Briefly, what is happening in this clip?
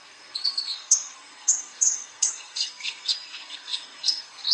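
Young male olive-backed sunbird singing: sharp, high chirps and quick little trills in lively bursts.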